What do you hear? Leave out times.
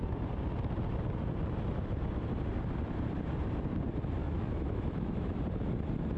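Onboard sound of a Sodikart SR4 four-stroke rental kart at racing speed: the engine running hard with wind rushing over the microphone. The revs drop through a corner and climb again on the exit.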